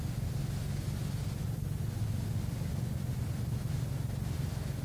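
Steady low hum with even hiss and no distinct events: background noise of an old videotape recording.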